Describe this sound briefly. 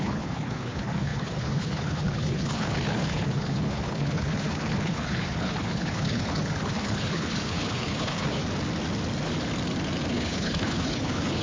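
A large group of motorcycles, mostly big touring and cruiser bikes, running at low speed as they ride past one after another. Their engines make a loud, steady, low-pitched drone with no break.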